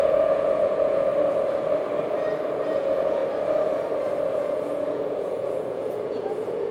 대한민국 서울특별시 양재동 시민의숲.양재꽃시장 - Yangjae Citizens Forest Station
Yangjae Citizens Forest Station, Subway Shinbundang line
양재시민의숲역 신분당선